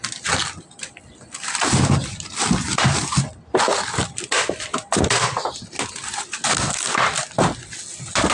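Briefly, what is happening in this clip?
Irregular rustling, scraping and knocking of someone moving about on a corrugated metal roof among breadnut branches, dry leaves and fallen fruits, some knocks loud and sharp.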